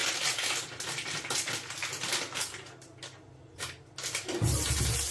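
A rapid run of light clicks and taps from kitchen utensils for about three seconds. About four and a half seconds in, a steady frying sizzle starts as whole frankfurter sausages go into hot oil in the pan.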